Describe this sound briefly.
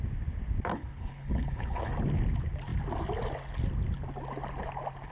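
Water sloshing around a sit-on-top kayak's hull, with wind rumbling on the microphone.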